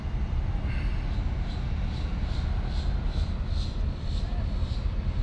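A steady low outdoor rumble, with a faint high chirp repeating about two to three times a second from about one and a half seconds in until near the end.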